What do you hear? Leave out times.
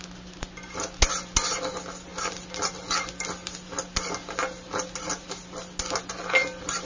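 Metal spatula scraping and stirring dry grains of boiled rice as they roast in a metal wok: rapid scrapes with the rattle and click of grains against the pan, over a steady low hum.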